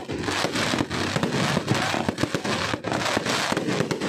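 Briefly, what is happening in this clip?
Fireworks display: a dense, unbroken run of bangs and crackling, one burst right after another.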